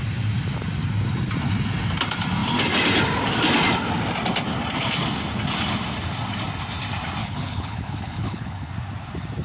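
Diesel locomotive engine running with a steady low rumble as the train comes along the track, with loud clattering and knocking from about two to five and a half seconds in.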